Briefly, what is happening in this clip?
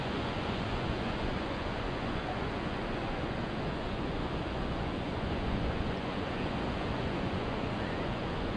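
Surf washing onto a sandy beach: a steady, even rush of breaking waves.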